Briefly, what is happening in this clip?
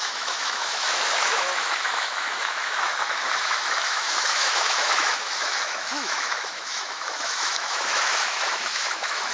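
Small sea waves lapping on a sandy shore: a steady wash, with three short louder surges as waves break.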